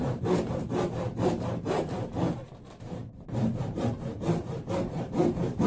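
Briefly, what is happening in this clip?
Hand saw cutting through a sheet of plywood, in runs of quick back-and-forth strokes broken by a few short pauses.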